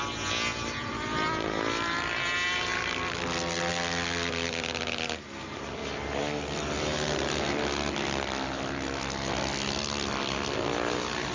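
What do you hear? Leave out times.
Several racing engines of ice-racing machines running hard, their pitch rising and falling as they accelerate, lift off and pass, with several overlapping. The sound breaks off sharply for a moment a few times.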